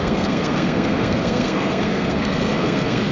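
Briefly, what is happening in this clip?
Caterpillar D4G XL crawler dozer's diesel engine running under load as it pushes spoil back into a trench.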